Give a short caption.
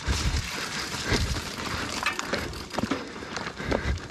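Mountain bike rolling over a dirt forest trail littered with twigs and wood chips: tyres crunching over the debris, with scattered clicks and rattles from the bike and a few low thumps from bumps.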